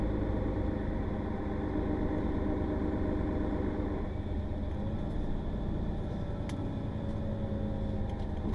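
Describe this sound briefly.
Mercedes-Benz Citaro Facelift city bus engine running under load as the bus drives.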